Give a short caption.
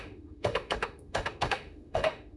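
Typing on the Commodore VIC-20 (VIC-1001) keyboard.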